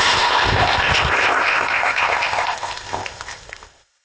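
Audience applause, a dense patter of claps that fades away around three seconds in.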